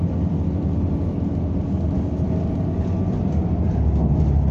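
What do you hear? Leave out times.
NABI 45C-LFW transit bus pulling away and gathering speed.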